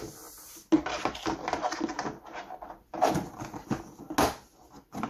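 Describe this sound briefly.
Board game components being handled.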